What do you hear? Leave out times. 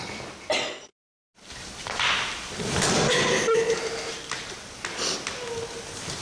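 Repeated knocks and clatter of a metal-framed folding sun lounger on a stage floor as someone tumbles in it and scrambles out.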